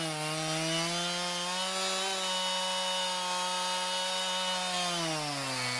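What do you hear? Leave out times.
Chainsaw running hard while cutting through a myoporum log. Its engine note sags as the chain bites into the wood and picks back up, over and over.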